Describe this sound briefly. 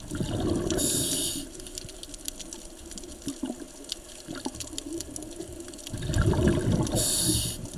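Scuba diver breathing through a regulator underwater.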